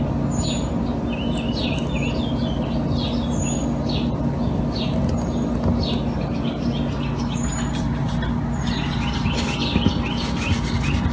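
Small birds chirping over and over in quick short calls, over a steady low hum.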